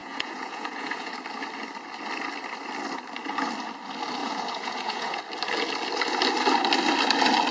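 Small hard plastic wheels of a child's ride-on toy car rolling and rattling over asphalt, growing louder as it comes closer, with a clatter of small clicks near the end.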